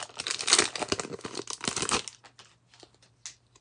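Plastic wrapper of a baseball card pack crinkling and tearing open, loud for about two seconds, then only faint rustles and ticks as the cards are handled.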